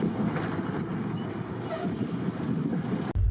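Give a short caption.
EMD diesel switching locomotive working freight cars: a steady engine rumble with several short clanks and hisses from the train.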